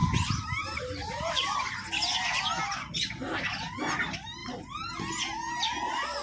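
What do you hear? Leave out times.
A large troop of rhesus macaques feeding on scattered wheat and millet, many short high squeals and chirps overlapping without a break. Under the calls there is a dense scratching and rustling of hands picking grain off the concrete floor.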